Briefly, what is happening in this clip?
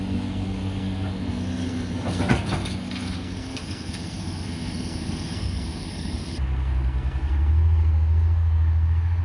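Diesel engines of a Caterpillar hydraulic excavator and a dump truck running steadily while the excavator loads soil into the truck.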